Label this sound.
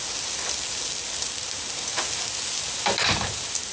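sizzling steak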